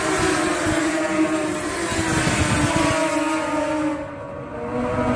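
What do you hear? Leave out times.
Several two-stroke racing snowmobiles running hard around an ice oval, their engine notes rising and falling as they pass.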